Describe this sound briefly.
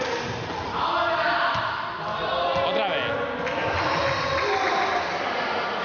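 Indistinct voices of several people echoing in a large sports hall, with a few short knocks or thuds.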